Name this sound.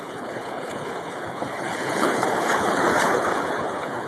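water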